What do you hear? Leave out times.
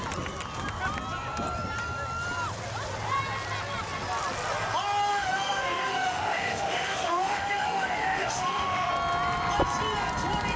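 Engines of the figure-8 race cars towing trailers, running and revving up and down around the dirt track, over the steady chatter of a grandstand crowd.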